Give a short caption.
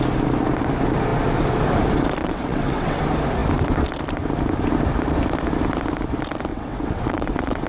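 Car engine and road rumble heard from inside the moving vehicle.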